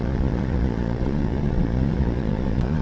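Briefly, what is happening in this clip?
Cabin noise of a British Airways Airbus A380 taxiing, its Rolls-Royce Trent 900 engines at low thrust: a steady low rumble.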